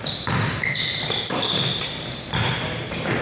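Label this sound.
basketball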